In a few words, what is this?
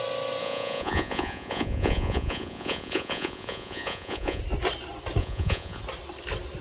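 scraper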